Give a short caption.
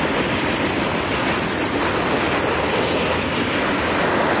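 Railway tank cars rolling past at close range: a steady rumble and clatter of steel wheels on rail.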